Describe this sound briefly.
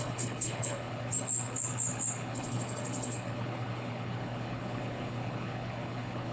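A caged silil singing high, thin phrases.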